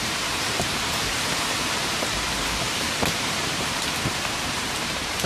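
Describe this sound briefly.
Wood fire burning with a steady hiss and a few sharp crackling pops.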